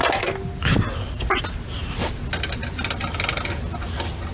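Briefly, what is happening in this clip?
Scattered light clicks and knocks of tools working on engine-bay parts.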